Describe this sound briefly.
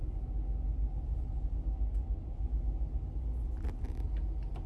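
Towboat diesel engines running steadily, heard inside the pilothouse as an even low drone with a faint hum above it and a few light clicks.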